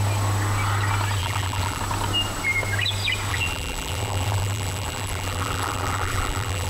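Birds calling: a cluster of short chirps and whistles about two and a half seconds in, with fainter rapid trills before and after, over a steady low hum.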